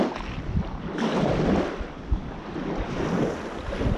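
Small waves washing onto a sandy lakeshore, with gusts of wind on the microphone; the wash swells and eases.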